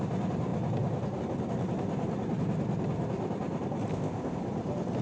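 Battambang bamboo train (norry) running along the rails at speed: a steady, loud din of its small engine and wheels on the track, with wind rushing past.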